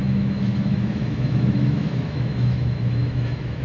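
A steady low mechanical drone, a running engine or motor in the background, with an even low hum that barely changes.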